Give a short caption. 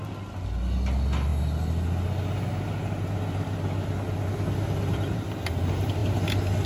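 Komatsu D85EX bulldozer's diesel engine running loud and steady as the dozer reverses and pushes forward, its engine note dipping and recovering several times as the load changes.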